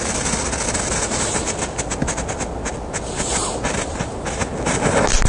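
A crackle-effect firecracker's lit fuse fizzing faintly for about five seconds, then the charge going off in a fast, loud run of crackling pops near the end.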